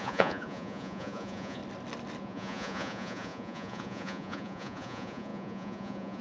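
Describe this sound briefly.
Foil (Mylar) helium balloon crinkling in the hands while helium is breathed out of its neck, with a faint hiss and crackle.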